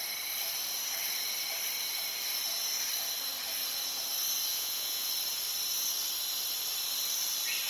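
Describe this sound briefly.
Rainforest ambience: a steady chorus of insects holding several constant high tones.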